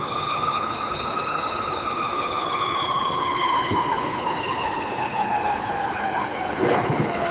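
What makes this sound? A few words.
siren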